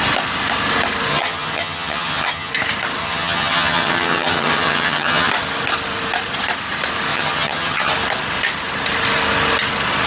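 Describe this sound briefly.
Long metal ladles and spatulas clanking and scraping against huge steel woks as fried rice and fried rice vermicelli are stir-fried, with many sharp knocks.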